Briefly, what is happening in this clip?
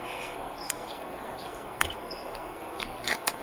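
Rural outdoor ambience.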